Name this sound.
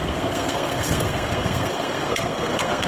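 truck engine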